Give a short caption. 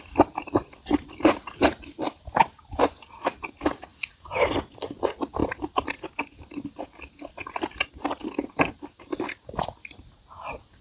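A person chewing and crunching food in a steady run of crisp crunches.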